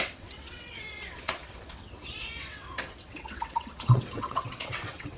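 A cat meowing twice, each call drawn out for most of a second, with light clinks of spoons and dishes around it.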